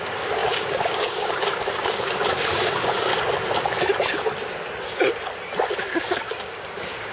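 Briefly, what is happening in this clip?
Shallow water splashing and sloshing as a dog paws and digs at the bottom with its head down in the water. Irregular splashes throughout.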